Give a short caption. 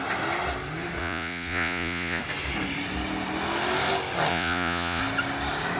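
Car engines revving up and down over and over in a wavering drone, with tyres spinning and sliding on wet pavement as the cars drift and do donuts.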